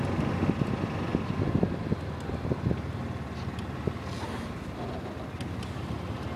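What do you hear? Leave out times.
Golf cart driving along the course path.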